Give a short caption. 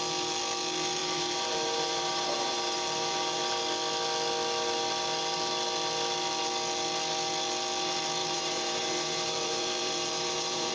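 IKA MF 10 micro fine grinder running.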